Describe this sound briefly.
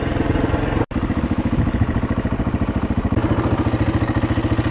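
Hyosung RX125 trail bike's single-cylinder engine running at low, steady revs while being ridden, its exhaust pulses coming fast and even.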